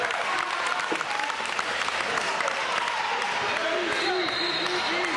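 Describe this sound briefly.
A basketball bouncing on a hardwood gym floor.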